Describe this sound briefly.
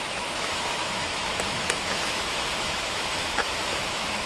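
Wooden jigsaw puzzle pieces clicking faintly as they are handled and fitted, with a few irregular sharp clicks over a steady hiss.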